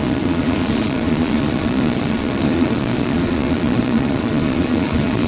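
Steady low hum of a reef aquarium's pumps and filtration running, with a faint higher whine and a few brief soft hisses.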